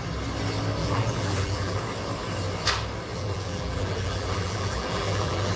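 Crawler excavator's diesel engine running steadily under load, with a single sharp clank about two and a half seconds in.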